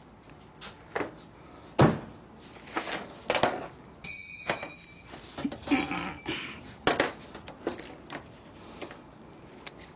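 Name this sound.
hand tools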